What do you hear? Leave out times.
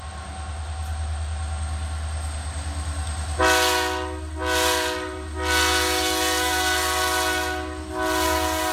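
Diesel freight locomotives approaching a grade crossing, a low engine rumble growing louder.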